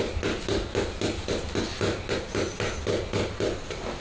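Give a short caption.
Hands slapping rhythmically on a client's hand during a hand-and-arm massage.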